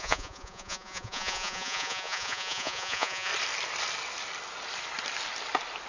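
Roast beef and vegetables in a cast-iron Dutch oven over a campfire: a few sharp crackles, then, about one and a half seconds in, a steady sizzling hiss flecked with small crackles.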